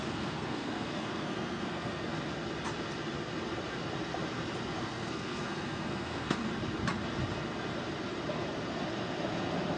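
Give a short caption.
San Francisco cable car running down its track, with the cable moving in the street slot beneath it.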